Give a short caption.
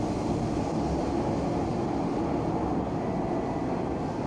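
Steady hum and hiss inside the carriage of a Kawasaki Heavy Industries C151 MRT train standing at an underground station platform.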